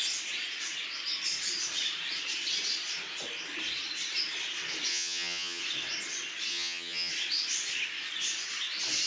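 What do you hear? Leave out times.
A room full of caged budgerigars chattering and chirping together in a continuous dense warble.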